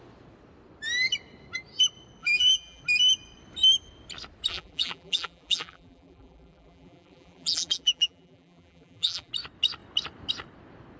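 Bald eagle calling in four runs of thin, high-pitched chirps and piping notes with short pauses between them; the first run is the longest.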